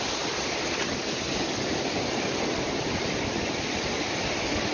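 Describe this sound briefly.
Ocean surf breaking and washing up the sand.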